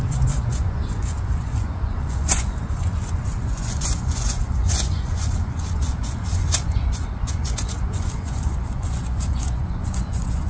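Soft rustling and scattered small crackles of long grass-like leaves as a cat pushes into the clump, over a low steady rumble.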